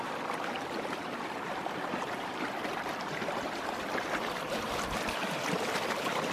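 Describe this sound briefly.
River water flowing steadily and babbling.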